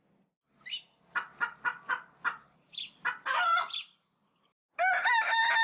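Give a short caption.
Chickens clucking in short runs of calls.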